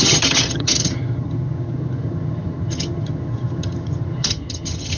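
Small hard candies rattling and clicking in a plastic dish as fingers pick through them: a burst of rattling at the start, another about a second in, then a few light clicks near the end.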